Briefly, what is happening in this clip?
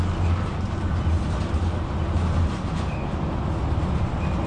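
Tram running along its rails.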